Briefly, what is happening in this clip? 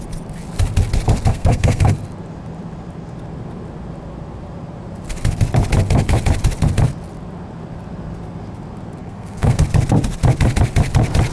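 Seasoning being shaken from spice shakers onto a raw beef chuck roast and rubbed in by plastic-gloved hands.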